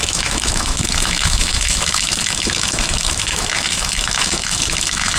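Water rushing steadily, with many small crackles and splashes running through it.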